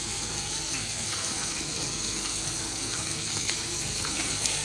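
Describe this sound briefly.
Meat sizzling steadily on a tabletop barbecue grill, with faint scattered crackles.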